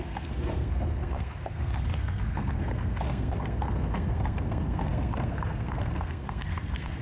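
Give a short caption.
Horses' hooves clip-clopping on wet pavement as horse-drawn buggies pass.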